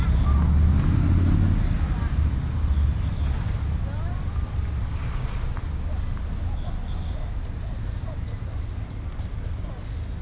Hot weather, in the Park, Traffic noise, Bird calls